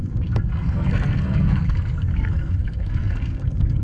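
Small waves lapping and trickling against a plastic kayak hull, over a steady low wind rumble on the microphone.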